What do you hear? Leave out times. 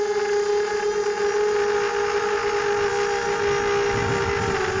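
FPV drone's electric motors and propellers whining steadily, heard from the onboard camera.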